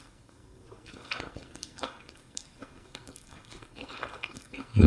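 A person chewing a mouthful of spaghetti carbonara: faint, soft mouth clicks and wet chewing noises. Near the end a man's voice sounds briefly and loudly.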